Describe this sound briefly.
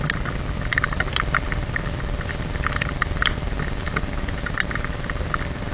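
Raindrops ticking irregularly on the camera and nearby surfaces.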